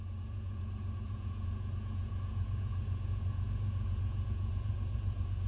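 Diesel locomotives approaching down the track: a steady low engine rumble that slowly grows louder.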